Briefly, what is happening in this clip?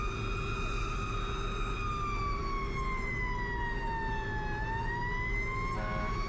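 Fire truck siren wailing in slow cycles, rising quickly, holding.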